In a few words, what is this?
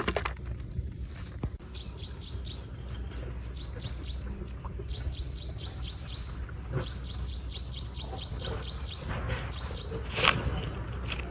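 bird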